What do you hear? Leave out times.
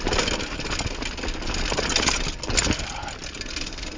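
Mountain bike riding fast downhill on a dirt and rock trail: wind rushing over the microphone, with the tyres crunching over dirt and stones and irregular knocks and rattles as the bike hits bumps.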